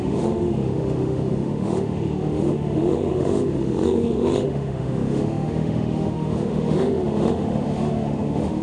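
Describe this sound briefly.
ATV engines running under load through deep mud and water, the nearest one's revs rising and falling with the throttle, with mud and water splashing around the wheels.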